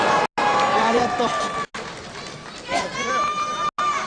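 Mostly speech: Japanese TV wrestling commentary over arena background noise. Near the end a high-pitched voice calls out, and the sound cuts out briefly three times.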